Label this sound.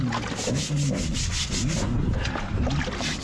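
pointing tool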